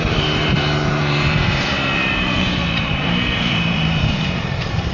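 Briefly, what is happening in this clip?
Dirt bike engine revving up and down as the bike is ridden along the street. It is quieter and falling in pitch in the first part.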